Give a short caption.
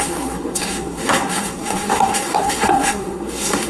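Metal spoon stirring graham cracker crumbs and melted butter in a small stainless steel bowl, clinking and scraping against the bowl's sides.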